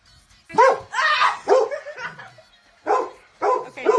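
Dog barking: a run of short, loud barks starting about a second in, with a pause in the middle, then several more near the end.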